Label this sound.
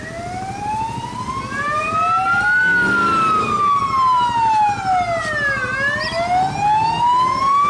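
siren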